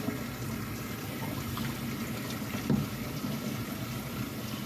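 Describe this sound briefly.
Kitchen faucet running steadily into a sink, the water splashing through a fine mesh strainer as cantaloupe seeds are rinsed free of pulp, with a few sharp clicks.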